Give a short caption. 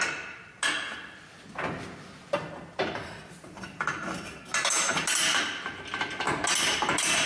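Hand ratchet wrench clicking in several quick runs while a bolt is tightened into a steel axle bracket, with metal hardware clinking in between.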